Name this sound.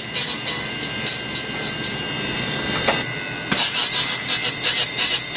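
grinder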